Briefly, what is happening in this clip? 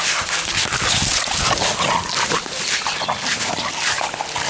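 Two Boxer dogs play-fighting.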